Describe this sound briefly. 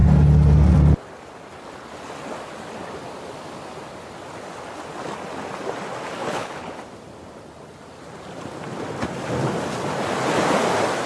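Sky capsule rail car running along its elevated track.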